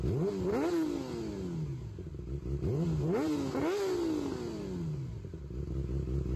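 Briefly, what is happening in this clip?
Yamaha YZF-R6's inline-four engine through a Hindle aftermarket exhaust.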